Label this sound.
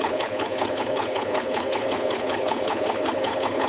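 sewing machine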